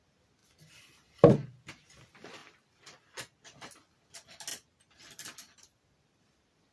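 A single solid thump about a second in as something is set down on a tabletop, then a run of light clicks and knocks for about four seconds as painting things are handled on the table.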